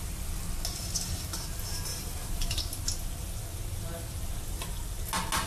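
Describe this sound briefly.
Donuts frying in hot oil in a steel pan, a faint sizzling crackle, while a steel spoon lifts one out.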